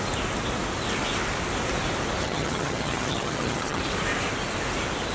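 Steady outdoor background noise with a faint insect buzz and light chirps, and one soft click about four seconds in.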